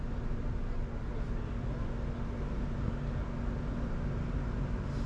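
Cabin noise of an Irizar ie tram battery-electric bus on the move: a steady low road rumble with a constant hum.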